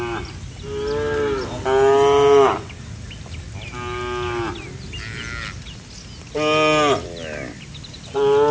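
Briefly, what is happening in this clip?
Cattle mooing again and again, about fifteen calls one after another, some short and some drawn out and rising and falling in pitch, over a steady low background rumble.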